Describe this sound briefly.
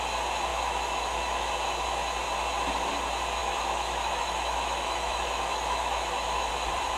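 Steady, unchanging whir of an electric motor with rushing air.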